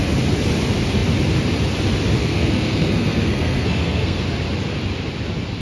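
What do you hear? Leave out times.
Ocean surf breaking on a sandy beach.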